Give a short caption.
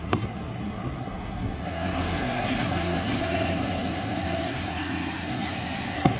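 2022 Ford F-150 Lightning electric pickup driving: steady road and tyre noise with a faint steady whine and a few small knocks, with no engine sound.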